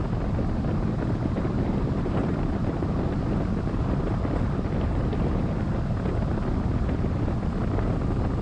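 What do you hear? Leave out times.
Steady wind rushing over the microphone of a camera mounted on a tandem hang glider's wing in flight.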